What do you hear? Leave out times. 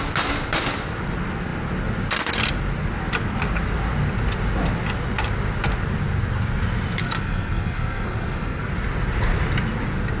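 Metal hand tools clicking and tapping against parts of a dismantled steering rack.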